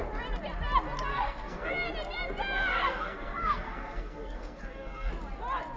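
Indistinct high voices shouting and calling out over one another across an outdoor soccer field, several short calls at a time with no clear words.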